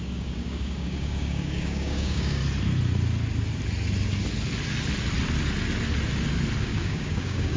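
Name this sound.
motorcycle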